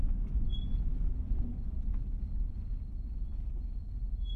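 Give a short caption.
Mercedes-Benz W126 under way, heard from inside the cabin: a steady low rumble of engine and tyres.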